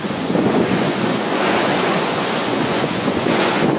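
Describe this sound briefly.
Wind of Super Typhoon Yolanda (Haiyan) at landfall, blowing hard and unbroken with driving rain.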